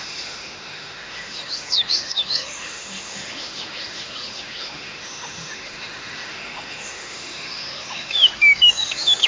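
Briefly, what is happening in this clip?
Morning chorus of many different birds singing and calling over one another.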